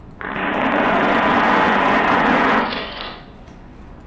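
A loud, steady whirring noise that starts just under half a second in, lasts about two and a half seconds, and dies away.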